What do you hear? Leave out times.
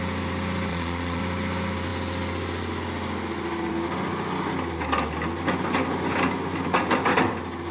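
Diesel engine of a Caterpillar crawler excavator running, its note rising and falling in level as the hydraulics are worked.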